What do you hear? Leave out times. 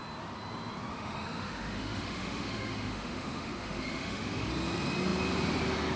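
PAZ 320414-14 city bus under way, heard from on board.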